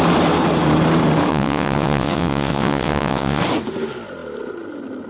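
Quadcopter's electric motors and propellers running steadily, heard from its onboard camera. About three and a half seconds in, a sudden crash as it flies into a bush, and the motors then wind down with a falling pitch.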